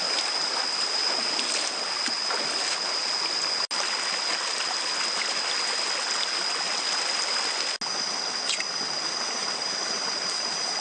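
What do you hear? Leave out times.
Shallow rocky stream rushing and burbling, with occasional splashes of wading feet.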